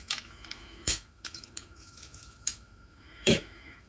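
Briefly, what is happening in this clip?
Metal garlic press squeezing garlic cloves and knocking against a ceramic dish.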